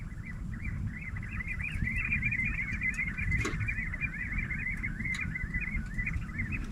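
A flock of Eurasian oystercatchers going mental: many shrill piping calls overlapping in a rapid, unbroken chorus, over a low steady rumble. A single sharp click comes about three and a half seconds in.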